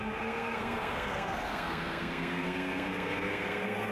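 1965 Lamborghini 350 GT's V12 engine accelerating, its pitch rising, then dropping once about halfway through as it changes up a gear and climbing again.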